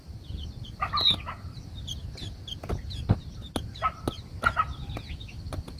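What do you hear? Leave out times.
Birds calling: many short, high chirps repeated all through.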